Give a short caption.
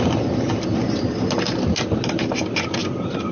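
Small metal parts clicking and clinking as the brush-end housing of a golf cart's electric motor is put back together by hand.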